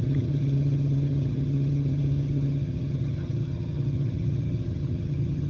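Inboard engine of a Tige wakesurf boat running steadily at about 10 mph, heavily ballasted and towing a surfer: a deep, even drone, with the rushing hiss of water from the wake behind the stern.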